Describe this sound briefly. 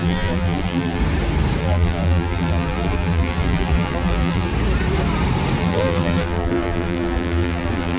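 City street traffic: cars driving past close by with a steady low engine and tyre rumble, and indistinct voices of passers-by.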